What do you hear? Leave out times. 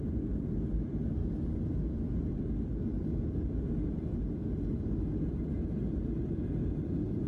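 Boeing 737-800's CFM56-7B engines at takeoff thrust, heard from inside the cabin during the takeoff roll: a loud, steady, deep roar.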